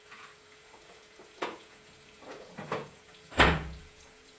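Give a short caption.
A steady faint hum.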